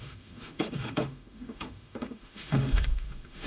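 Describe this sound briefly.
Hands and tools working at the top of a small electric water heater's pipe and electrical connections: scattered clicks, knocks and rattles of metal and plastic.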